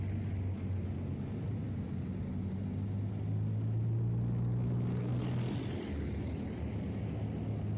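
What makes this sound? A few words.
tank engine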